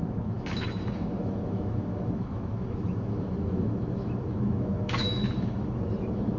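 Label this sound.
disc golf basket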